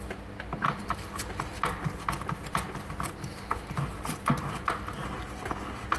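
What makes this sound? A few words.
screwdriver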